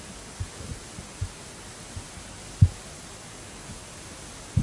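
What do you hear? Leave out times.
Steady background hiss with about ten dull, low thumps at uneven intervals.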